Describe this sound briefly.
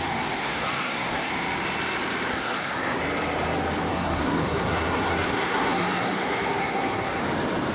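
GWR Class 150 diesel multiple unit drawing to a stand with squealing, clicking brakes.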